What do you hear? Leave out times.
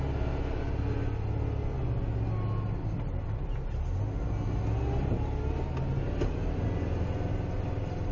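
Kubota tractor's diesel engine running steadily, heard from inside the cab as the tractor drives in high range, its pitch rising and falling a few times.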